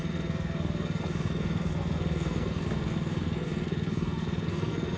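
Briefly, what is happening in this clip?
A small construction-machine engine idling steadily, a constant low drone.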